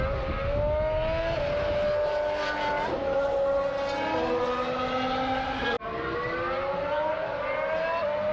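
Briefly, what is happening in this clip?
Formula 1 car's turbocharged V6 running on a lap, its pitch climbing in repeated rising glides and steps as it accelerates and changes gear.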